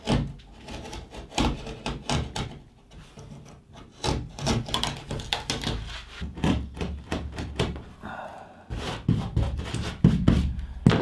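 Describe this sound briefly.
Utility knife cutting and prying delaminated fiberglass off a cedar strip canoe hull: an irregular run of sharp clicks, snaps and scrapes as the lifted glass cracks and tears away from the wood.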